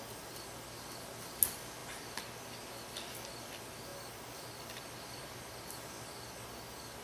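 A Marucci wooden bat striking a dried soup bean: one sharp click about one and a half seconds in, then a fainter tick, over a steady low hum and hiss.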